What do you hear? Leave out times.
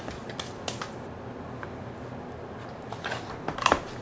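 Kitchen handling sounds over a steady low hum: rustles and light knocks of bread rolls and packaging.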